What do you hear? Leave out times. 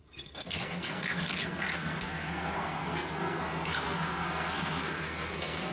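A steel trowel scraping and tapping wet concrete.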